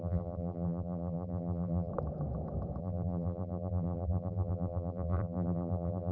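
A steady low mechanical drone with rapid, even ticking, picked up by a camera underwater. There is a single sharp click about two seconds in.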